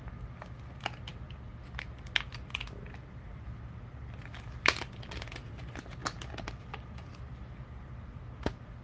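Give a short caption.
Clear plastic wrapping crinkling and rustling while a phone charger and its coiled USB cable are unwrapped and handled, with scattered small clicks and taps.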